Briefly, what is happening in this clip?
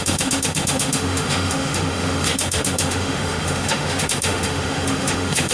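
Breaded chicken cutlets frying in a thin layer of oil under a metal pie plate weighed down to press them: a steady sizzle with crackling spatters.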